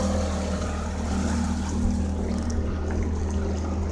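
Motorboat engine running with a steady low drone.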